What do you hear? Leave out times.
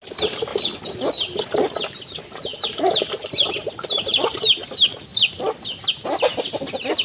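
Chickens clucking among pigs feeding at a trough, with the pigs' chewing sounds underneath and a steady high hiss behind.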